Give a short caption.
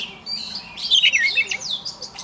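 Oriental magpie-robin singing.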